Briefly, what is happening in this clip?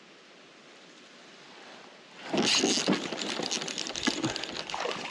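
Wading through shallow creek water.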